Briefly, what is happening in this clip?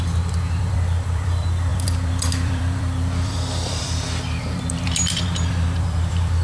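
Light metallic clicks and clinks of small Carter BBD carburetor parts (metering rods and linkage on the carburetor top) being handled and stripped out, a few separate ones with two sharper clicks, over a steady low hum.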